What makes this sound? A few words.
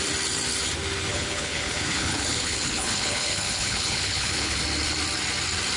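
tool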